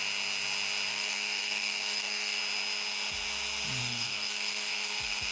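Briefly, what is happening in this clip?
A Dremel rotary tool running steadily with a constant motor whine as its ball burr grinds through eggshell, thinning the shell down to the membrane beneath.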